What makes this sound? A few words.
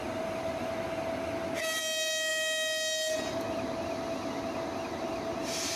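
train horn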